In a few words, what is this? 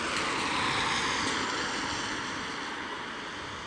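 passing vehicle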